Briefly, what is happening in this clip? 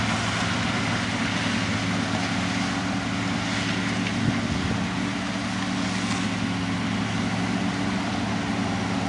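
Sugarcane harvester working the cane: a steady engine drone under a broad rushing noise from its cutting and extractor machinery.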